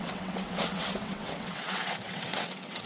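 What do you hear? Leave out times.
Dry fallen leaves and twigs crackling and rustling in irregular bursts as a person steps and crouches in them, over a steady low hum.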